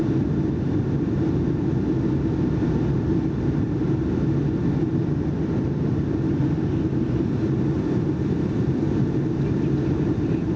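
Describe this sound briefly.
Steady cabin noise aboard a Boeing 757-232 in flight, heard from a window seat by the wing: a constant low rumble from its Pratt & Whitney PW2037 turbofans and the airflow past the fuselage, with a faint steady hum.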